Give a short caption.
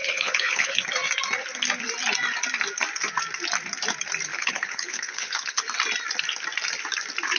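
Many schoolchildren clapping their hands in steady, continuous applause, with voices mixed in.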